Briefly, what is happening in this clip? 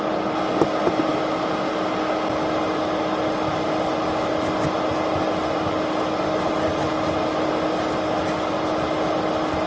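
Hot air rework station blowing steadily, a fan-like hiss with a steady hum, while desoldering the EFI flash chip from a MacBook logic board.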